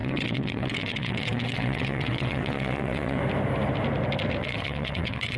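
Handlebar-mounted camera on a road bike rattling quickly and irregularly over the asphalt, over the steady hiss of the tyres and the wind.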